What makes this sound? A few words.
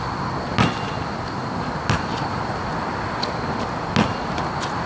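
basketball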